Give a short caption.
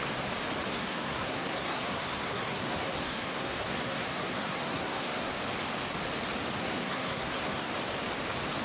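Whitewater rapids of the Cossatot River pouring over rock ledges: a steady, unbroken rush of water.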